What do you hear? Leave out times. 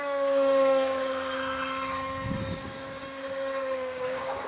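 Feilun FT012 RC racing boat's brushless motor and propeller whining steadily at speed on the water.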